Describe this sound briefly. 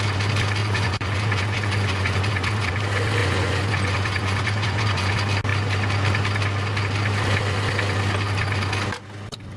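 Metal lathe running with a steady motor hum while a small metal plug is turned, with a light cutting rasp from the tool.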